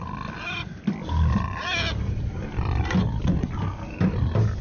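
Pigs grunting, with a higher-pitched call about two seconds in and several short grunts in the second half.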